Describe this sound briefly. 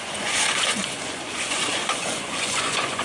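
Gravel crunching and scraping under soldiers crawling on their bellies, with several sharp cracks over it.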